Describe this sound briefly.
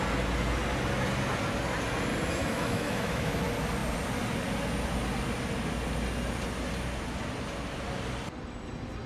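A passenger train running past close by: a steady rumble with rail noise and a faint high whine.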